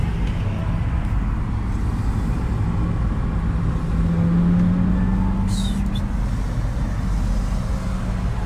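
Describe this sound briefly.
Steady road and engine noise heard inside a moving car's cabin on a highway: a low rumble with a faint engine hum that drifts slightly up and down in pitch.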